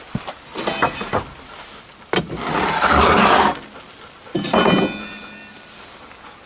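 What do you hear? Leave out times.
Work sounds at a clay earthen oven as a cast-iron pot is taken out.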